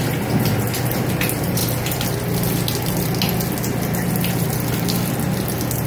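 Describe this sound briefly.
Water streaming and trickling out from under the lid of an overflowing sewage ejector basin.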